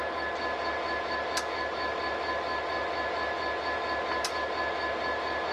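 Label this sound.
diesel locomotive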